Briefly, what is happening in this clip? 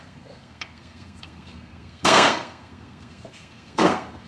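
A power tool runs with a loud hiss and a rising whine.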